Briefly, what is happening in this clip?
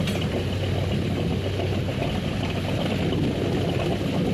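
Inboard MerCruiser 7.4 V8 of a Sea Ray Sundancer cruiser running steadily under way, a low even drone mixed with water wash and wind.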